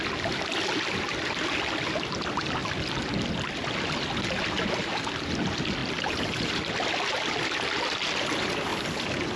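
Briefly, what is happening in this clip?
Gusty wind buffeting the microphone over choppy water lapping against a rocky bank, a steady rushing noise.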